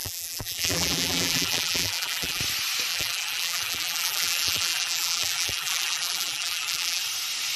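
Jujubes and chopped tomato tipped into hot oil in a thin metal wok (kadai), setting off a loud, steady sizzle that swells about half a second in. A metal spatula knocks and scrapes against the pan as the pieces are stirred.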